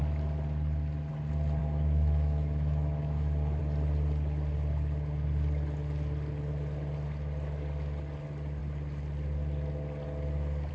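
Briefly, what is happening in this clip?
Shallow river water flowing and rippling in a steady wash.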